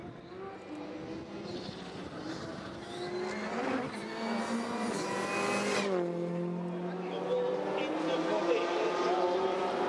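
Racing car engines at high revs. One engine's pitch climbs and grows louder for the first six seconds and then cuts off sharply. After that several engines are heard running together, rising in pitch again about eight seconds in.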